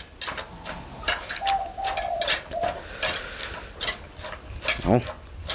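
Pestle and spoon knocking irregularly in a mortar, two to three times a second, as a lotus-stem som tam with prawns and squid is pounded and tossed to mix. Birds call in the background, with one held whistle about one and a half seconds in.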